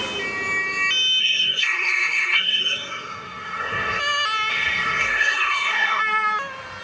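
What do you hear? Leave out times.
German two-tone emergency sirens (Martinshorn) from a fire engine and an ambulance on an emergency run, several horns sounding their alternating high–low notes at once, out of step and at different pitches.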